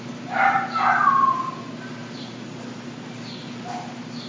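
German Shepherd dog giving a high whine that falls in pitch, starting about half a second in and lasting about a second, over a steady low hum.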